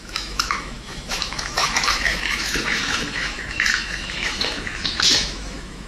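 A dog chewing a piece of fried tofu-skin spring roll: a run of crunches and wet mouth clicks, the loudest about five seconds in.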